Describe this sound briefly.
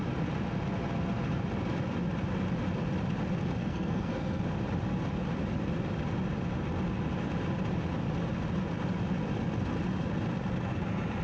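Steady low rumble of tyres and engine heard from inside a car cabin while driving at highway speed, even and unbroken throughout.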